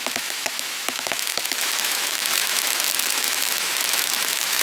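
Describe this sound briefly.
Rain falling steadily, with individual drops ticking sharply.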